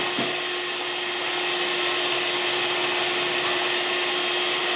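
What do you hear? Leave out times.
Electric hand mixer running at a steady whine, its beater whipping instant coffee, sugar and hot water in a plastic cup toward a thick foam.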